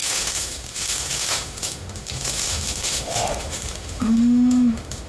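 Thin clear plastic bag crinkling as hands open and handle it, in irregular rustles, with a short hummed voice sound about four seconds in.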